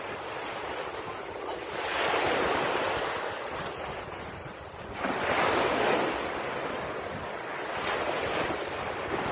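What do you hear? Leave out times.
Surf washing up on a beach.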